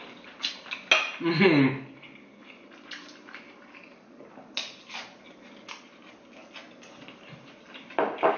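A few sharp clicks and taps of a small sauce cup and crispy fried chicken strips being handled while a man eats. A short voiced hum of enjoyment comes about half a second in, and another near the end.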